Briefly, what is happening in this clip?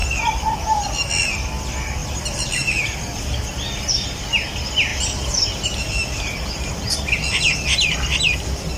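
Small birds chirping over and over.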